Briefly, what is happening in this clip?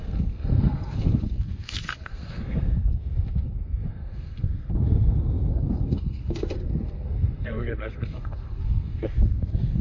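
Wind rumbling steadily on the microphone, with short bursts of voice and a few sharp clicks over it.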